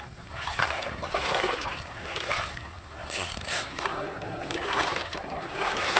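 Water slapping against a kayak hull and wind on the microphone while an Avet conventional reel is cranked under the load of a big shark. A steady hum sets in about three and a half seconds in.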